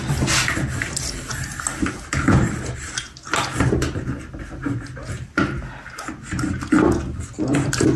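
Cloth wiping and rubbing over an electric stovetop and its solid hotplates: irregular scuffing strokes with a few light knocks.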